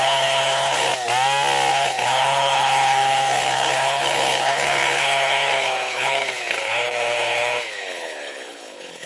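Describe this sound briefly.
STIHL two-stroke chainsaw felling a damar tree.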